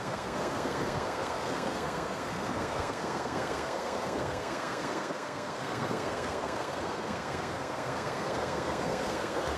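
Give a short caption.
Fast-flowing river current rushing over the shallows: a steady, loud rush of water.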